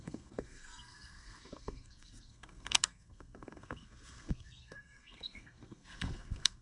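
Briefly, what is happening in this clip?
Sit-on-top kayak being paddled and handled.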